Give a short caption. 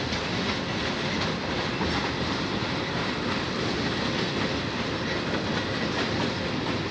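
Freight cars of a Florida East Coast Railway train rolling past on a low girder bridge: a steady, unbroken noise of steel wheels on rail with irregular clicks throughout.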